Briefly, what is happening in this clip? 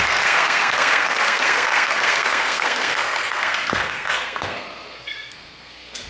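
Live audience applauding and cheering, with scattered whoops over the clapping.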